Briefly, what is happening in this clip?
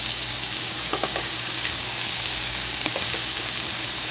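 Mutton gravy sizzling and simmering in the pan: a steady oily hiss with a few sharp pops, over a low steady hum.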